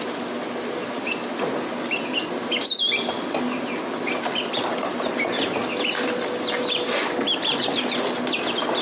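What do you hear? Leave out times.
Chickens clucking.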